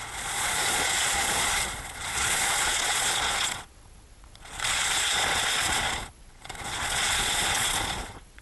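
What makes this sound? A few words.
camera dragging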